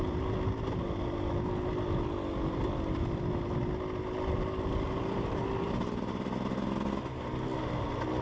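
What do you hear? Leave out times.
Dirt bike engine running steadily on the overrun, engine braking down a long, steep hill with its Rekluse auto-clutch locked up. The pitch stays nearly even, with only small wavers.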